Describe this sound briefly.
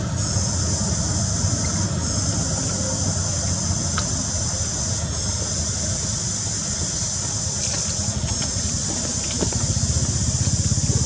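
Insect chorus.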